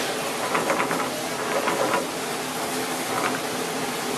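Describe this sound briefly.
Egg and sea grapes frying in a nonstick pan, a steady sizzle.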